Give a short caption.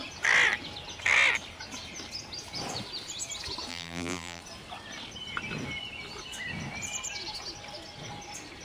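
Small birds chirping and trilling throughout.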